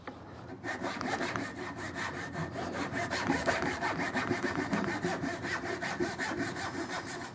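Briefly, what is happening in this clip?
Japanese pull saw cutting the cheeks of a tenon in a small wooden block: rapid back-and-forth strokes in three runs.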